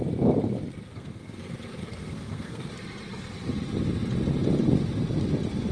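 Small engine of a home-built mini jeep running as it drives over dirt, getting louder as it comes close at about four seconds in.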